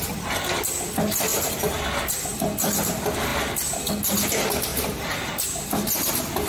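Automatic filter-cage (spider/star frame) welding machine running: a steady hum under irregular clacks and hissing bursts, about two a second, from the wire feed and welding cycle.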